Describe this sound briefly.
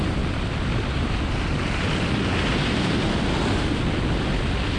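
Loud, steady wind buffeting on the microphone of a camera carried fast down a groomed ski slope.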